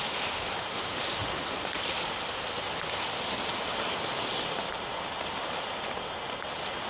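Steady rushing wind noise on the microphone, with a few light, sharp clicks scattered through it.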